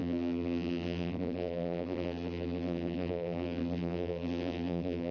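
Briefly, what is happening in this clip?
Dirt bike engine heard from the rider's helmet, ridden hard around a motocross track, its pitch rising and falling over and over as the throttle is opened and closed.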